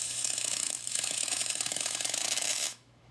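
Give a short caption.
Electric arc welding on the boat's new bulwark plate.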